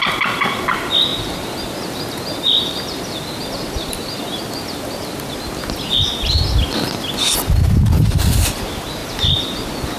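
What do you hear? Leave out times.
White-tailed eagle calling in alarm at a person near its nest.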